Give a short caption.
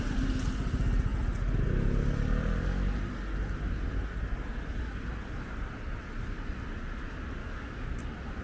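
Street traffic: a steady low rumble.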